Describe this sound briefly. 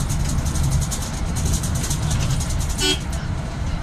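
Steady engine and road rumble of a car driving, heard from inside the vehicle.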